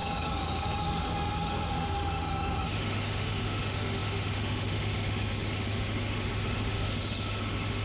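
Helicopter in flight heard from inside the cabin: a steady, loud engine and rotor drone with a fast rotor beat. The sound shifts slightly about two and a half seconds in.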